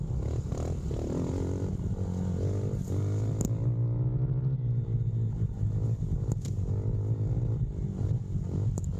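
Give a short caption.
Honda CRF110F pit bike's small air-cooled four-stroke single-cylinder engine running hard under the rider, its note rising and falling as the throttle is opened and closed.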